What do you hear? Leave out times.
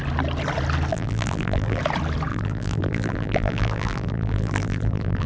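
Kayak paddle strokes splashing and dripping in calm water, with water gurgling along the hull, over a steady low hum.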